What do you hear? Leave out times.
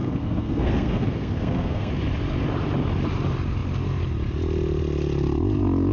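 KTM dirt bike engine heard from on board at race pace, revving up and down again and again as the rider works the throttle and gears.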